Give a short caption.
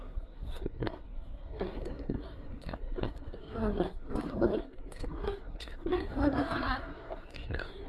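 Crushed ice dusted with matcha and milk powder being bitten and chewed close to the microphone: a dense, irregular run of sharp crunching cracks.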